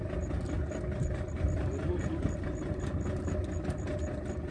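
Boat engine running steadily with a low hum, and a faint high ticking repeating about three times a second.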